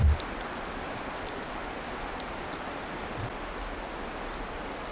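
Campfire of burning logs dying down to embers: a steady hiss with a few faint crackles. A low dull thump comes right at the start.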